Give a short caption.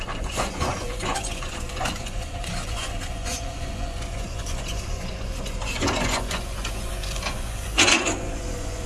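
JCB JS140 tracked excavator's diesel engine running steadily.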